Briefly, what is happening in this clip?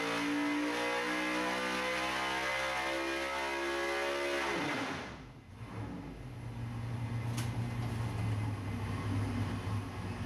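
A 438 cubic inch small-block Ford V8 on an engine dyno makes a wide-open-throttle pull on just motor, without nitrous.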